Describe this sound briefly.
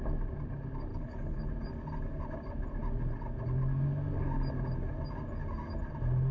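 Side-by-side UTV engine running under load on a rough dirt trail.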